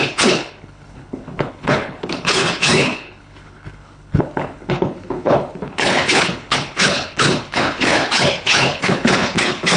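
Cordless power driver undoing the airbox cover's T30 Torx bolts through a long extension, knocking rapidly in three bursts. The longest burst starts about five and a half seconds in.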